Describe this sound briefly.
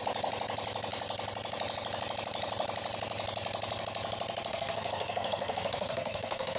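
Hero Honda Splendor Plus single-cylinder four-stroke engine starting and running, its first start after a new bore and piston have been fitted.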